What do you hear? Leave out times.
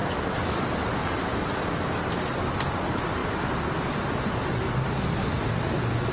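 Steady road traffic noise with a low engine hum, heard while stopped at a junction.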